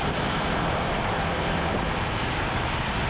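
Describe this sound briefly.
Steady traffic and road noise from riding a motorcycle through city streets, even throughout and heaviest in the low rumble.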